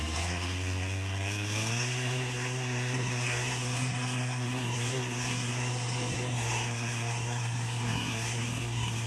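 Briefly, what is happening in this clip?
Oliver 77 Row Crop tractor's six-cylinder engine pulling a weight-transfer sled under load. It runs steadily at a lower pitch.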